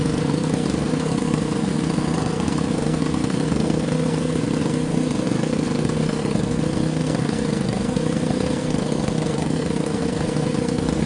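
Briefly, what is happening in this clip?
Small engine on an outrigger fishing boat running steadily at one even speed, with no change in pitch.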